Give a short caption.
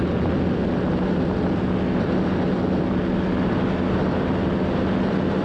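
Paratrike's paramotor engine and propeller running steadily in flight.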